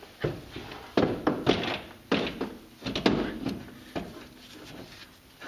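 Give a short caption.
A metal power steering gearbox clunking and knocking against the frame and its mounting bolts as it is worked into place by hand, in irregular knocks with some scraping between them.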